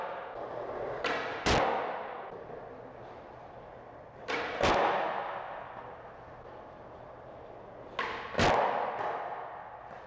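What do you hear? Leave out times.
Skateboard tricks on a smooth concrete floor.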